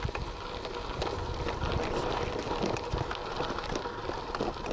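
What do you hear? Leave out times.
Bicycle rolling over a gravel track: tyres crunching on loose stones with rattling clicks from the bike.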